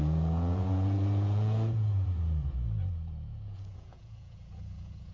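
Suzuki Jimny's engine revved hard and held high while it climbs a steep mud slope, then the revs fall away about two seconds in and it runs on low and quieter, with a couple of faint clicks near the end.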